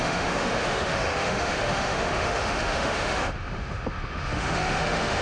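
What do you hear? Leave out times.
2018 Ford Focus ST on the move, heard from a camera mounted on the outside of the car: a loud rush of wind and road noise over a low engine and exhaust tone.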